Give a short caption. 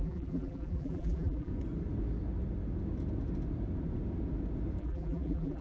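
Airbus A320-family airliner cabin noise on descent: the turbofan engines and rushing air heard from a window seat, a steady deep rumble with a faint even hum.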